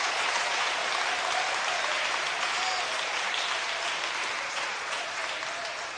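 Congregation applauding, the clapping slowly dying away.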